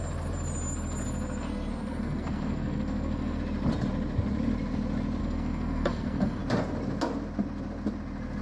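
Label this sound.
garbage truck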